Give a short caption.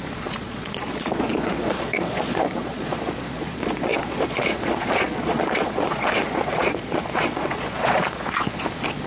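Close-miked chewing of a nori-wrapped rice ball (onigiri).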